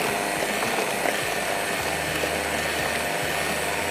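Electric hand mixer running steadily, beating sugar into melted chocolate and butter to dissolve the sugar grains.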